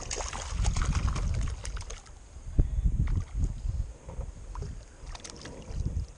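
Water splashing and sloshing as a hooked trout is dipped and swung in the shallows on the line, with wind rumbling on the microphone.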